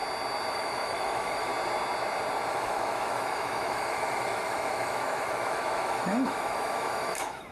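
Heat gun blowing steadily with a faint high motor whine while it shrinks heat-shrink tubing over a treble bleed's wire leads. It is switched off near the end and dies away.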